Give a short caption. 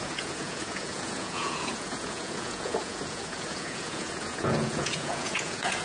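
A pot of instant noodles and pork belly being stirred.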